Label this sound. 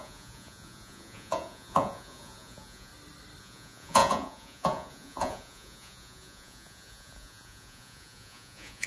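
cooking pot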